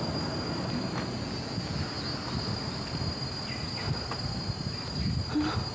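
An insect keeps up a steady, unbroken high-pitched buzz, over a low background rumble with a few faint knocks.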